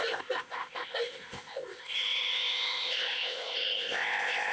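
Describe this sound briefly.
Horned ram bleating.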